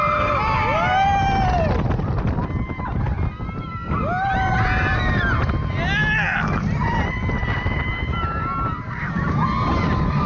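Gerstlauer roller coaster train running fast along its track, with a heavy rumble and wind rushing over the onboard camera's microphone. Riders scream and whoop over it again and again.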